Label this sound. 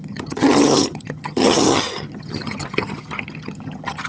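eating noodles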